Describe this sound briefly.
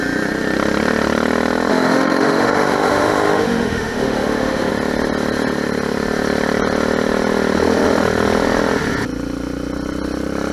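Lifan 250 four-stroke pit bike engine pulling hard under throttle.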